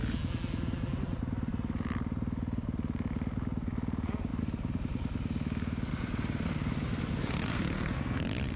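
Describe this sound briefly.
Dirt bike engine heard close up from the rider's helmet as it is ridden around a motocross track, running hard without a break, its pitch rising and falling with the throttle.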